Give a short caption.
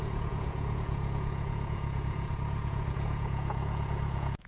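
A 2008 Kawasaki ZX-14's inline-four engine runs at low speed under a heavy, steady low rumble of wind on the onboard microphone as the sport bike rolls off onto a dirt shoulder.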